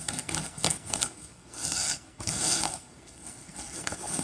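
A utensil mixing a thick egg, sugar and flour paste in a stainless steel bowl: quick clicks and scrapes against the metal, with two longer hissing scrapes about one and a half and two and a half seconds in.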